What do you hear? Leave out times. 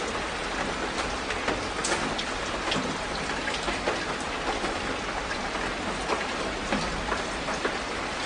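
Steady rain falling, an even hiss with many separate drops ticking through it.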